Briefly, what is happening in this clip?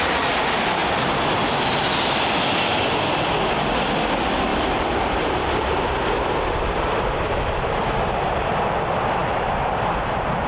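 Four-engine C-17 Globemaster jet transport passing close by, its turbofans making a steady loud rush.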